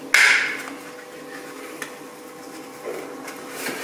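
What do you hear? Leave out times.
Packaging being handled and pulled off a small espresso accessory.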